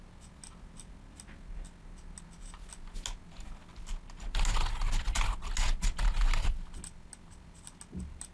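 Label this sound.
keyboard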